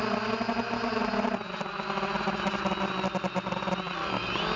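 Quadcopter's electric motors and propellers whining steadily, heard close up from the drone's own onboard camera, a little quieter after about a second and a half.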